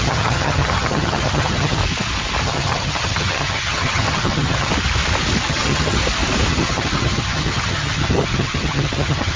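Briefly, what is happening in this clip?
Car tyres running through wet slush and snow: a steady hiss with a low rumble underneath.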